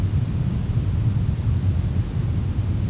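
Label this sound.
computer keyboard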